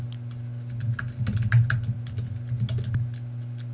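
Computer keyboard typing: a run of quick, irregular keystroke clicks over a faint steady low hum.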